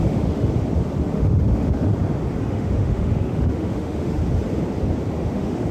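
Ocean surf breaking and washing up a sandy beach, with wind buffeting the microphone into a steady low rumble.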